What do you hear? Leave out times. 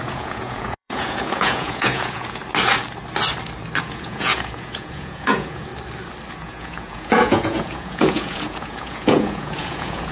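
A spoon stirring a simmering mung bean stew in a metal pot, knocking against the pot about a dozen times at irregular intervals over a steady low bubbling.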